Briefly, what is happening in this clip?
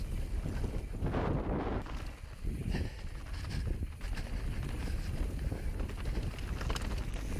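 Wind buffeting the microphone as a mountain bike descends a rough dirt trail at speed, a loud steady rumble, with scattered knocks and rattles of the bike over the rough ground.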